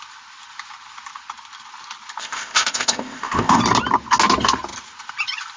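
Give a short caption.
Scattered metallic clicks and knocks of hands and tools working inside a steel breaker panel.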